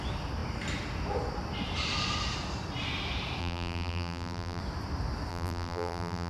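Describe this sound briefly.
Steady forest ambience: a constant insect drone over a low rumble.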